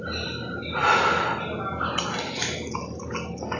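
A person chewing a mouthful of pasta, with breaths through the nose and a few small clicks of the mouth.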